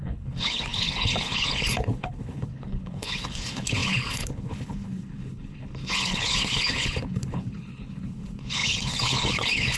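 Fishing reel whirring in four short spells of about a second each, a few seconds apart, over a steady low hum.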